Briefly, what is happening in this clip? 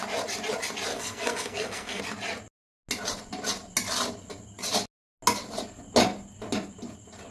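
Steel spatula scraping and tapping against a metal kadai while semolina cooks in butter with a steady sizzle.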